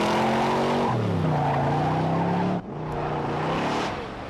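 Car engine accelerating hard through the gears. Its pitch climbs, drops at a gear change about a second in, and climbs again. The sound cuts off abruptly about two and a half seconds in, then climbs once more before falling back to a steady, quieter road noise near the end.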